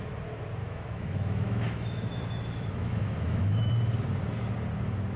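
A steady low engine-like rumble, growing louder about three and a half seconds in, with two brief faint high tones over it.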